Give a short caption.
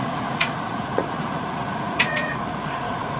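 Tokyo Metro Ginza Line subway train running between stations, heard from inside the car: a steady rumble of wheels and running gear with a low hum.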